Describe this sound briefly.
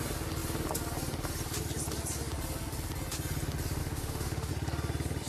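Motorcycle engine running steadily and loudly.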